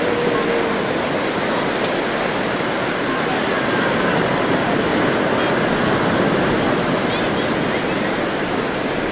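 Sea surf breaking and washing onto a sandy beach, a steady wash of wave noise.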